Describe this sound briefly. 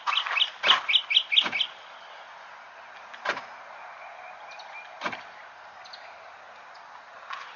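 A bird calling.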